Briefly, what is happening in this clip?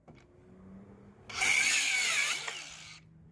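DeWalt DCS571 cordless 4-1/2-inch circular saw cutting pressure-treated deck boards, two cuts.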